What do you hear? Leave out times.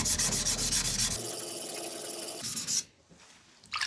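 Carbon-steel yanagiba sashimi knife blade being stroked back and forth on a wet green whetstone: a steady rasping grind in two long spells.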